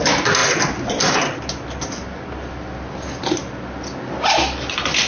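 A few short clicks and rustles of something being handled: a cluster in the first second, a sharp click a little over a second in, and another cluster about four and a half seconds in.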